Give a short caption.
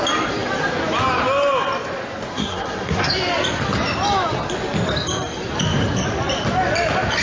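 Live basketball game in an echoing gym: the ball bouncing on the hardwood floor, sneakers squeaking in short chirps, and the indistinct chatter and calls of players and spectators throughout.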